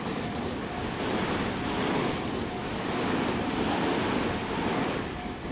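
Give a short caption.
Tobu Tojo Line electric commuter trains passing a Japanese level crossing.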